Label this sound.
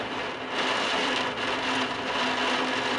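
rain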